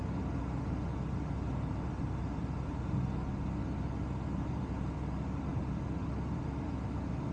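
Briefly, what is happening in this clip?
Steady low rumble of a car driving along a suburban road: tyre and wind noise picked up by a camera mounted outside on the car's roof.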